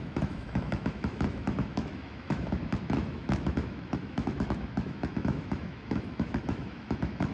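Aerial fireworks display: a dense barrage of shells bursting in quick succession, several sharp bangs and crackles a second over a low rumble.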